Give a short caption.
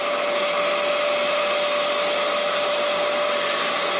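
A small portable carpet extractor's vacuum motor running steadily with a constant whine, sucking soapy water out of a wet car floor carpet.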